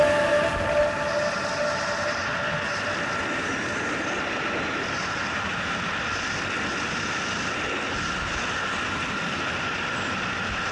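Skis running steadily over a groomed piste with wind rushing past the microphone: an even hiss and rumble with a faint steady hum, unchanging throughout.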